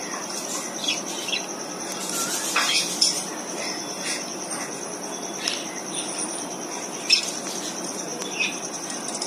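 Zebra finches chirping, with short high calls every second or two over a steady high-pitched hiss. A low steady hum comes in near the end.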